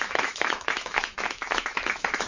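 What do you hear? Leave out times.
A small group of children applauding, many pairs of hands clapping quickly and unevenly with no let-up.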